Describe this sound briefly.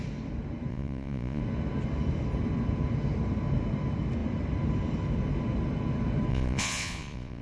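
A WAP-7 electric locomotive hauling an express train rolls in toward the platform, its rumble growing steadily louder as it draws near.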